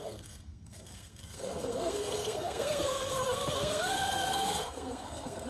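1/10-scale RC rock crawler's Holmes Hobbies Crawlmaster Sport 13-turn brushed motor and gear transmission whining under load as it climbs rock. The whine starts about one and a half seconds in, its pitch steps up about three and a half seconds in, and it drops away about a second before the end.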